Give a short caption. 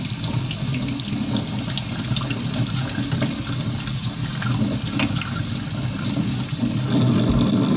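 Kitchen tap running into a stainless steel sink, with hands rinsing under the stream.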